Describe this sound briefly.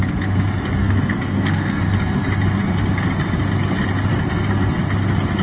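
Kubota combine harvester's diesel engine running steadily as the machine cuts flattened rice, growing gradually louder as it approaches.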